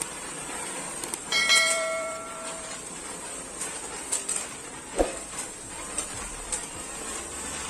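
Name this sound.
sparkler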